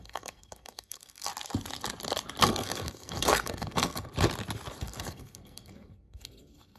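Wrapper of a 1991 Score football card pack being torn open and crinkled by hand: a run of irregular crackles and rips, loudest midway, thinning out near the end.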